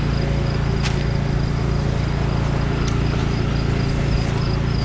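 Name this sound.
cricket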